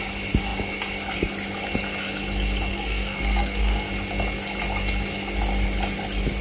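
Water poured in a steady stream into a stainless steel pot of fried meat and vegetables, faint, to make the stew's broth. There is a short knock near the end.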